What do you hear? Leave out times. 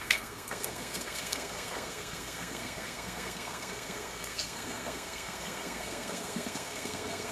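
Steady running water, trickling and splashing.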